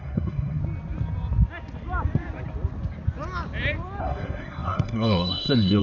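Players and onlookers at a football match shouting and calling out, with a sharp thud nearly one and a half seconds in. Near the end comes a louder falling shout over a high, steady whistle-like tone.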